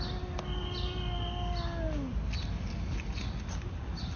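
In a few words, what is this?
cat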